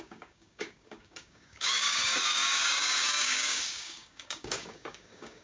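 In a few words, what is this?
cordless screwdriver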